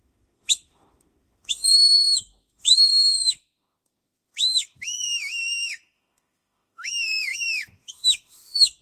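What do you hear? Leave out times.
A sheepdog handler's whistle commands: a run of high whistle notes, short sharp blasts mixed with longer held notes that rise or fall, directing the herding dog around the sheep.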